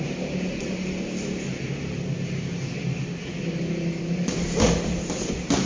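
Boxing gloves striking during sparring: a few short slaps, the loudest about four and a half seconds in, over a steady low hum.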